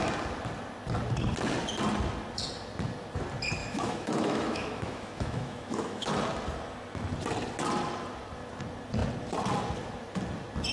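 Squash rally: the ball cracking off rackets and off the walls of a glass court in an irregular rhythm of sharp hits, with a few short high shoe squeaks on the court floor.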